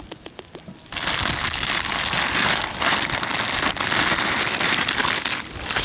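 Clear plastic food bag crinkling loudly as hands open it and pull out a snack bar, starting about a second in and stopping near the end.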